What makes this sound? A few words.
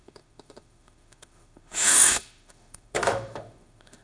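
drill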